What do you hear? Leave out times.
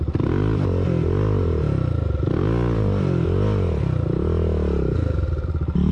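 Honda TRX400EX quad's single-cylinder four-stroke engine under way, revving up and down over and over as the throttle is worked.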